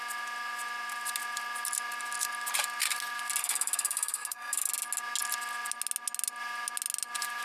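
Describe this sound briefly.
Hand metalworking at a bench vise.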